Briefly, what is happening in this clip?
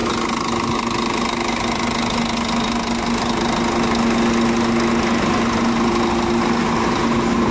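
Heavy truck diesel engine idling with a steady hiss over it, the engine running to build air pressure so that a leak in the truck's compressed-air system can be found.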